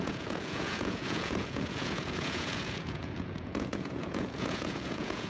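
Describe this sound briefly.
Aerial fireworks shells bursting in quick, irregular succession: sharp bangs over a continuous crackle.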